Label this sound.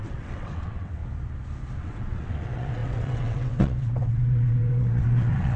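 vehicle engine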